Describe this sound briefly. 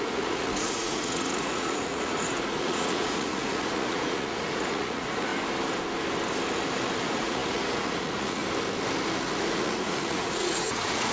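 Heavy city road traffic.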